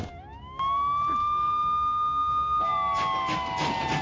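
Ambulance siren wailing. It sweeps up half a second in, holds a high note, then slowly falls again over the last second and a half.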